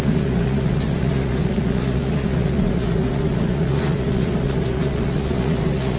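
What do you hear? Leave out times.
A steady low hum in a room.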